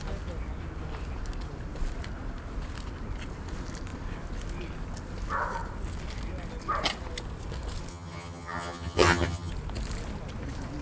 allotment, Dieselstr., Neukölln, Berlin - walk in garden plot, ambience
summer evening, short walk in the allotment, many of the gardens left hand are closed due to the expansion of the planned A100 motorway. however, people live in the abandoned shacks under apparently precarious conditions.
(Sony PCM D50, DPA4060)
Deutschland, European Union, 8 July